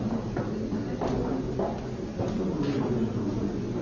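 Room noise of a large hall with people working at tables: a steady low rumble with a few scattered knocks and clicks.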